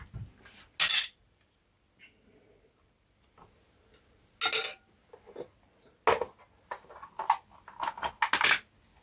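Cut lead slug cores clinking and rattling in a round metal tin as it is handled and shaken to spread swage lube over them. A sharp clink about half a second in, a cluster of rattles near five seconds, then lighter clicks and rattles toward the end.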